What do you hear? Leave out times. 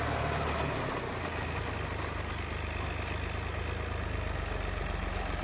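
New Holland Ghazi tractor's diesel engine running steadily as it drives a front-mounted reaper binder cutting wheat.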